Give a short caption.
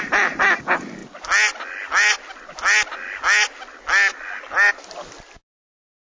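Duck quacking.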